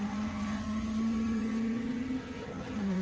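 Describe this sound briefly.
Peugeot 405 STi race car's four-cylinder engine heard from inside the cabin under load.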